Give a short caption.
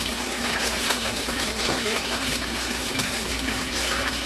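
Oil frying in a pan: a steady crackling sizzle, with a low steady hum under it.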